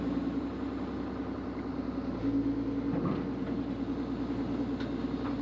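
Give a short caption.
Excavator's diesel engine running steadily under shifting load.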